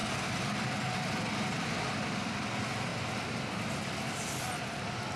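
Steady outdoor ambient noise with no voices. A louder stretch of the same kind of noise cuts off suddenly after about half a second and the quieter background carries on.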